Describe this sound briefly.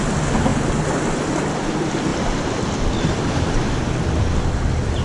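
Wind buffeting the microphone over waves washing against jetty rocks.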